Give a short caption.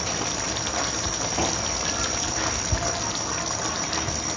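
Masala gravy simmering gently in a pan on a low flame, a soft steady bubbling with fine crackle, and a few soft knocks as fried meatballs are set into it. A steady high-pitched whine runs underneath.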